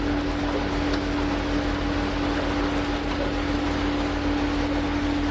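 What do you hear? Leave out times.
Machinery of an automatic small-fish frying line running: a steady mechanical hum with one constant tone over a dense factory din.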